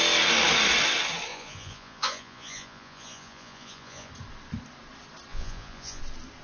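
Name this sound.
electric motor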